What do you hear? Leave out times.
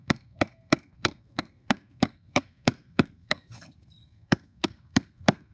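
Small hatchet chopping into a wooden spoon blank resting on a wooden block, thinning down the handle.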